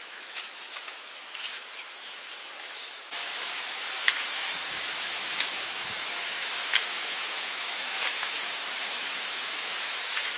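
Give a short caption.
Water trickling and dripping: a steady hiss scattered with small ticks and splashes.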